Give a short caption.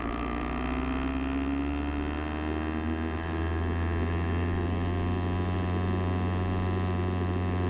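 80cc motorbike engine running under way.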